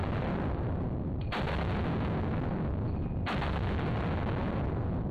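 A compensated Glock 17L 9mm pistol firing two shots about two seconds apart, each ringing on in a long echo in an enclosed indoor range bay; the echo of a shot fired just before carries through the start.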